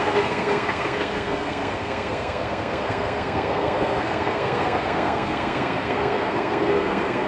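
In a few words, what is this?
steam train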